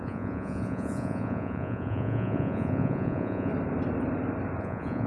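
Car engine running steadily with road noise while driving, heard from inside the car; it grows a little louder about one and a half seconds in.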